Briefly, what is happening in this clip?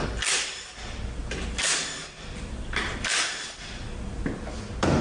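Scattered metallic knocks and clinks of tools being picked up and set against the transaxle's metal case.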